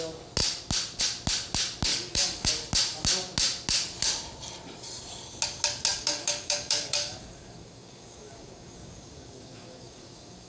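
Mallet striking the handle of a femoral broach, a quick run of sharp metal blows about four to five a second, driving the toothed broach down the femoral canal to shape it for the hip stem. After a pause of about a second comes a second, faster run of ringing blows, which stops about seven seconds in.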